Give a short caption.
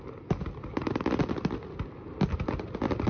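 Fireworks display in a dense barrage: aerial shells bursting one after another in rapid, overlapping bangs with no pause.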